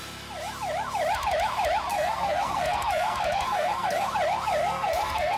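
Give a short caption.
Fire engine siren in a fast yelp.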